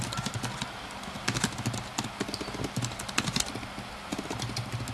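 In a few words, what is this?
computer keyboard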